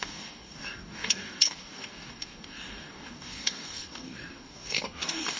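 Scattered metallic clicks and clinks of a wrench and a bolted steel tow-hook bracket being handled, with small scraping and handling noise between them.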